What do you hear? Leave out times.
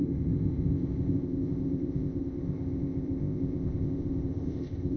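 Gornergrat Railway electric rack train running downhill, heard from inside the carriage.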